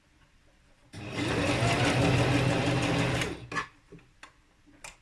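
Electric sewing machine stitching along an invisible zip in one short, steady run of about two and a half seconds, starting about half a second in. A few small clicks follow.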